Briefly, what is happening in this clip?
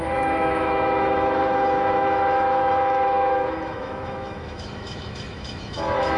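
Multi-chime air horn of a CSX ES44AC lead locomotive sounding the grade-crossing signal.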